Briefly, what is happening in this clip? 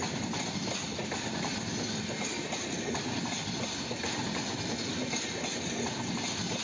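Express-train passenger coaches rolling past at close range: a steady, loud rumble of wheels on the track with a dense run of clicks and clatter.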